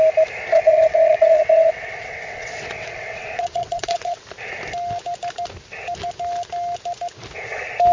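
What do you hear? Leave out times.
Morse code (CW) tones from a small QRP shortwave transceiver, keyed in dots and dashes over steady band hiss, at two slightly different pitches as signals are exchanged in a contact.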